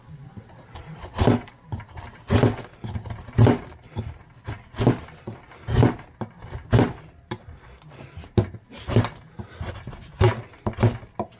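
Small full-tang fixed-blade knife shaving curls off a hard block of wood: a series of short, sharp strokes of the blade, roughly one a second.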